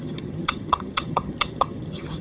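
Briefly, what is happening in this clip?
About two dozen faint, sharp clicks and taps in small irregular clusters, made by handling the plastic moon lamp.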